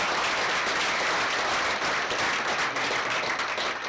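Audience applauding, a dense crackle of many hands clapping, fading near the end.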